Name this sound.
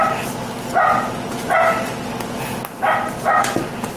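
dog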